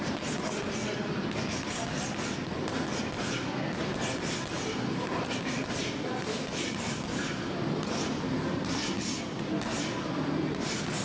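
Boxing gloves landing on a heavy punching bag in quick, irregular punches, over a steady hubbub of gym noise and voices.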